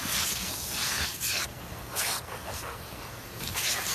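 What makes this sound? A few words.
water spray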